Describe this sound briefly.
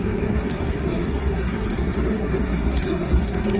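Cabin noise of a Bombardier CRJ-200 taxiing: the steady drone of its rear-mounted General Electric CF34 turbofans at taxi power over a low rumble.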